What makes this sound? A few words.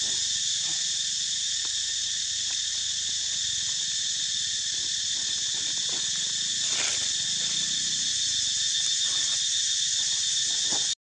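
insects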